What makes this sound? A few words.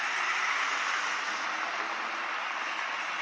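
rain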